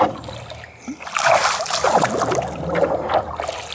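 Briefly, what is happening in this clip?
Paddleboard paddle strokes.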